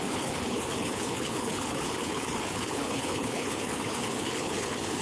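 Steady rush of water pouring from a solar tube well's discharge pipe and splashing onto the ground.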